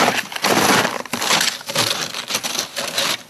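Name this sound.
footsteps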